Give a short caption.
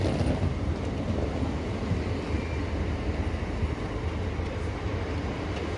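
Southeastern Class 465 Networker electric multiple unit running into the platform and slowing.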